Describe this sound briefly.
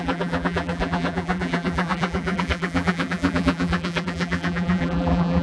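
Steam locomotive working hard with a passenger train, its exhaust beating in a rapid, even rhythm.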